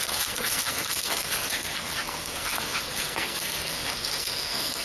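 Alapaha Blue Blood Bulldog puppies play-fighting in grass: quick scuffling and rustling with many short crackles, along with small puppy sounds.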